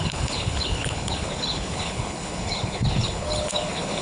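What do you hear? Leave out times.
Outdoor ambience: wind rumbling on the microphone.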